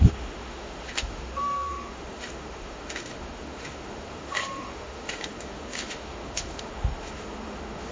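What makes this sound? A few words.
camera shutter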